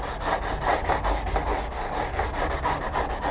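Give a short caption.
Hand sanding of cured body filler on a motorcycle's lower fairing panel with 120-grit paper on a sanding block: quick back-and-forth scratching strokes.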